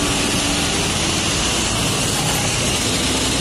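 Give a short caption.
Steady road traffic on a rain-wet road: motorcycles and cars passing, with a constant hiss of tyres on wet asphalt.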